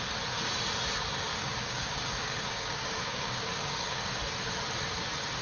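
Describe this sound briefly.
Standing steam locomotive letting off steam: a steady hiss that neither rises nor falls, with no exhaust beats.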